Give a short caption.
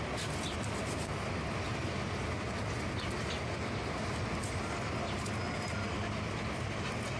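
Steady outdoor background noise with a low rumble, broken by scattered faint clicks.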